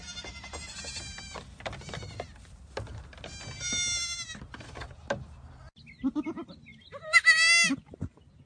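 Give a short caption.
Goat kids bleating: a run of high, wavering calls.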